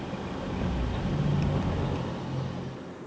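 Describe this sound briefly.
Car engine and road noise heard from inside the cabin while the car moves slowly through a checkpoint lane.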